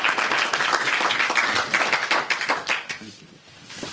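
Applause, many hands clapping, dying away about three seconds in.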